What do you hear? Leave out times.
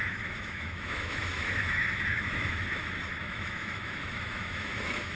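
Snowboard sliding down a groomed, hard-packed slope.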